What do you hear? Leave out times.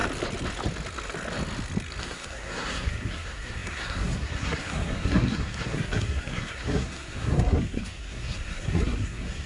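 Mountain bike riding down a rough downhill trail: wind rushing on the microphone and tyres rolling over dirt and stones, with many small rattles and knocks from the bike over the bumps.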